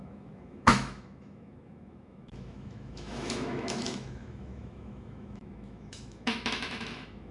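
Clicks and taps of plastic felt-tip markers being handled on a tabletop over a steady low hum. The sharpest click comes about half a second in, followed by a rustling patch around three seconds in and another quick cluster of clicks near seven seconds.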